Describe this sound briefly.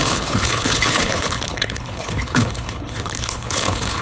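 Crinkling and rustling of things being handled, with scattered sharp clicks and knocks.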